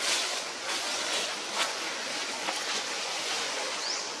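Steady outdoor background hiss, with a few faint clicks and a short high rising chirp about four seconds in.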